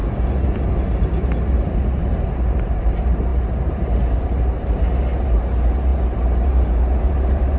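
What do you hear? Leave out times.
Steady low rumble of a car's engine and tyres on pavement, heard inside the cabin while driving, with a few faint clicks.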